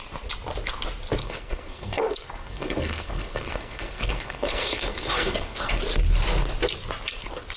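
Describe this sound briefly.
Close-miked eating of lamb shank: wet lip-smacking, sucking and chewing as meat is bitten and pulled off the bone, with frequent short clicks and a few louder slurps.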